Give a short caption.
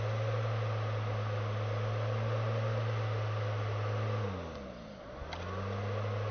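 Small electric fan motor running with a steady hum and whir.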